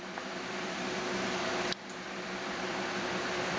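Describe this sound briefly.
Steady machine hum with a hiss, like a running fan or air-conditioning unit.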